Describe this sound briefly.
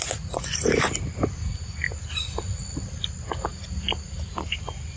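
A monkey biting and chewing a snack from a plastic packet: scattered sharp crunches and crackles.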